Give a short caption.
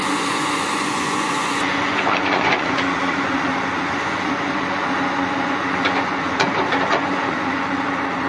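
Komatsu PC200 hydraulic excavator's diesel engine running steadily as the machine works.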